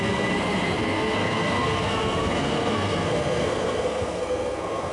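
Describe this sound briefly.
London Overground Class 378 Electrostar electric train accelerating, its traction motors whining in a rising pitch over a steady high whistle.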